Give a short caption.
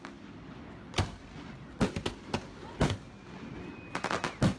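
Fireworks bursting.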